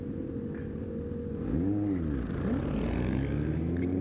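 Motorcycle engine idling, then revved once about two seconds in and pulling away, its pitch climbing steadily as it accelerates.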